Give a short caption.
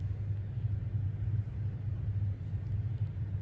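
A steady low rumble of outdoor background noise, with no distinct sounds over it.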